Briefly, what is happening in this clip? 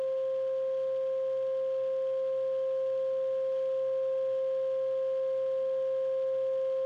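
Steady 528 Hz sine tone, held unbroken at one pitch.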